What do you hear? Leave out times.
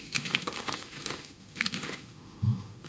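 Dry soap curls and shavings being crushed and crumbled between fingers: a dense, crisp crackling and crunching.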